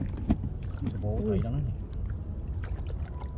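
Light splashing and dripping of shallow water as a caught goldfish is handled in cupped hands, with scattered small clicks over a steady low rumble, and a short exclaimed voice about halfway through.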